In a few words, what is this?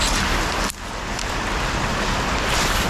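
river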